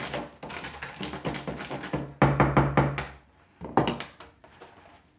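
Metal spoon stirring homemade flour-and-salt paint in a paper cupcake liner, a rapid run of small clicks and scrapes. About two seconds in comes a louder clatter, and a few more knocks follow a second or so later.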